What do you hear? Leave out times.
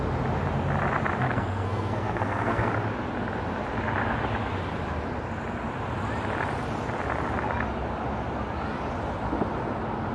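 Steady low rumble of vehicle traffic, with a hum from engines and a few faint brief noises over it.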